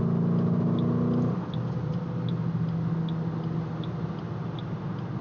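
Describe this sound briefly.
Cabin view of a 2008 Ford Mustang GT's 4.6-litre V8 through a Borla exhaust, cruising at highway speed with a steady drone.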